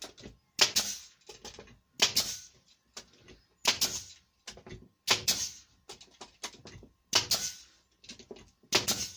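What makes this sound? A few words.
nail gun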